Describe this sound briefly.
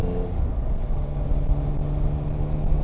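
Yamaha Tracer 9 GT's three-cylinder engine accelerating away through the gears. Its pitch climbs.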